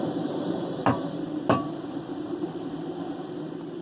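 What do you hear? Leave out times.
A deck of tarot cards being shuffled by hand.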